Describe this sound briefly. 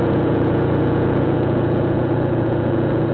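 Motorcycle engine running steadily while riding.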